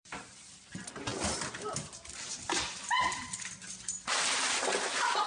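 A dog barking and whimpering, with one short high yelp about three seconds in, over knocking and loud rustling.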